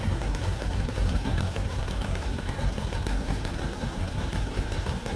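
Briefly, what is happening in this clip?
Miniature Harley-Davidson V-twin replica engine running steadily on hydrogen made by water electrolysis, firing rapidly while it drives a small DC generator by belt.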